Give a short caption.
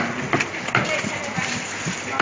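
Meat cleaver chopping roast duck on a thick round wooden chopping block.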